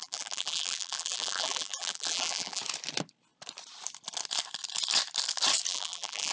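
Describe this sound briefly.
Foil wrappers of baseball card packs being torn open and crinkled, in repeated bursts of ripping and rustling separated by brief pauses.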